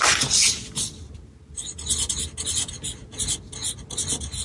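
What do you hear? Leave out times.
A black Sharpie marker drawing a chain of cursive A's on paper: a quick run of short, faint strokes.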